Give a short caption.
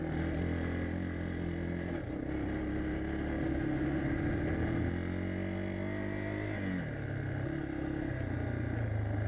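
Yamaha TT-R 230's air-cooled single-cylinder four-stroke engine pulling the bike along a dirt trail. Its pitch rises and falls with the throttle, with three sharp drops in pitch spread through the ride.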